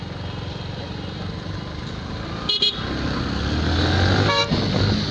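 Slow road traffic with vehicle engines running steadily. Two short horn beeps sound about two and four seconds in, and the engine rumble grows louder after the first beep.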